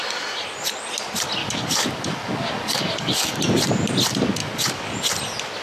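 Ferro rod being scraped hard with a striker in a run of about a dozen short, sharp rasping strokes, irregular at two to three a second, throwing sparks down into a palm-fiber tinder nest to light it.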